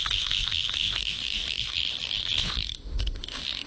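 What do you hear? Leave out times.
An insect buzzing loudly and in pulses.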